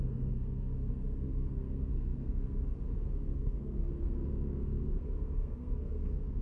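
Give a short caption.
Toyota 86's 2.0-litre flat-four boxer engine and road rumble heard from inside the cabin as the car drives off and accelerates.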